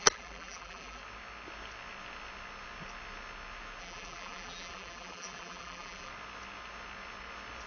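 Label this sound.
hum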